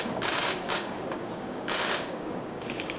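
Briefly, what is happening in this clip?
Several cameras' shutters firing in rapid bursts.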